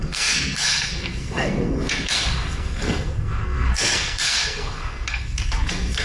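Socket wrench working the main bearing cap bolts on a six-cylinder John Deere engine block, ratcheting and knocking in a string of short bursts of clicks, over a low steady hum.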